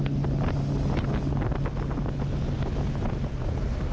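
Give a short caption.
Bass boat's outboard engine accelerating hard from low speed on a hole shot, the hull jumping up on pad.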